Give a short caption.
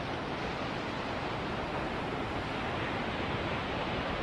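Surf rushing onto a flat sand beach in a steady wash of noise that swells louder now and then.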